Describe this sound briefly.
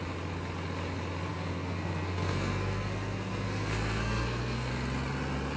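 Tractor diesel engine running under way.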